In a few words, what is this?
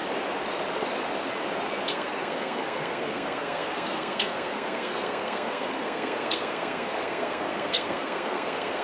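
river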